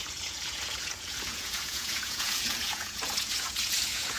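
Water from a garden hose running steadily and splashing over a basket of small fish as they are rinsed and stirred by hand.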